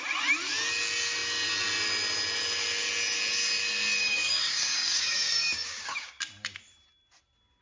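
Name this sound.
circular saw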